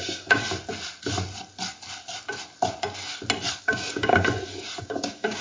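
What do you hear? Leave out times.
Dry vermicelli being stirred and toasted in a little hot oil in a pot, with irregular scrapes and clicks against the pot over a faint sizzle. The noodles are being browned until golden before the rice is added.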